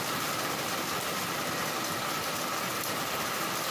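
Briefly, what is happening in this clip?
Heavy rain pouring steadily: a constant rushing hiss dotted with many fine pattering drops, during a thunderstorm with gusty wind.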